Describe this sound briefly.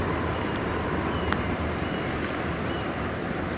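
River water flowing over shallow riffles, a steady rushing hiss.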